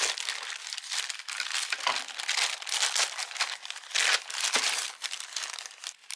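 Packaging crinkling as a delivery packet is opened and unwrapped by hand, a continuous rustle with many sharp crackles.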